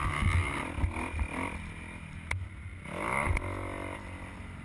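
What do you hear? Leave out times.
Motocross dirt bike engine revving and shifting through the gears under hard riding, picked up on a helmet camera with wind buffeting and knocks from the rough track.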